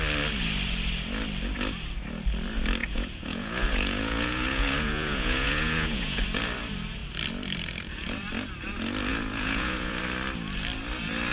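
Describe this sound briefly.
Dirt bike engine revving up and easing off over and over.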